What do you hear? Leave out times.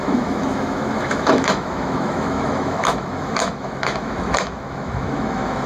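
A baby's hands slapping and patting a hardwood floor: about ten sharp slaps, some in quick pairs, over the steady hum of an electric fan.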